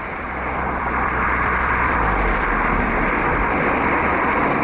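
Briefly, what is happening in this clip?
Steady highway driving noise.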